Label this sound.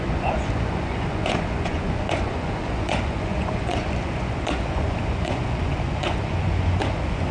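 footsteps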